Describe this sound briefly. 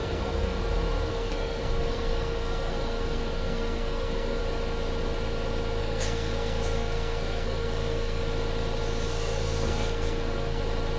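MAN Lion's City 12C Efficient Hybrid city bus, heard from inside, with a steady drone and hum of its drive and auxiliary systems that holds unchanged.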